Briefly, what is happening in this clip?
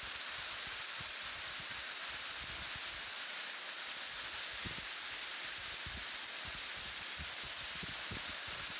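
Waterfall pouring down a rock face into a shallow pool: a steady, even rush of falling water, with irregular low rumbles of wind buffeting the microphone.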